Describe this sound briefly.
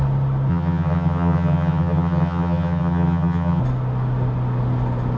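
2013 Scion FR-S 2.0-litre flat-four boxer engine droning through an SRT headerback exhaust, heard inside the closed cabin at highway speed with road noise underneath. The drone slowly falls in pitch as the revs drop.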